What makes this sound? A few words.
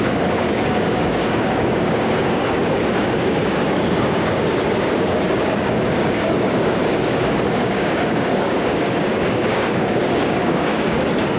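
subway train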